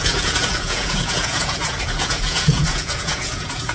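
Frozen chopped onion being shaken out of a plastic zip-top bag into a hot skillet of cooked ground beef: the bag rustles and the onion pieces patter into the pan over a faint, steady sizzle.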